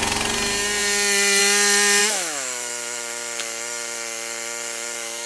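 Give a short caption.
Frontier OS27 bandsaw sawmill's small gas engine idling.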